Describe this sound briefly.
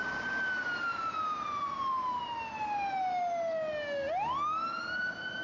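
Fire engine siren on a slow wail: each cycle rises quickly.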